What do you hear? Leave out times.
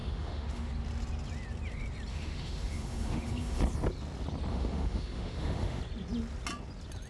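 Open-air ambience.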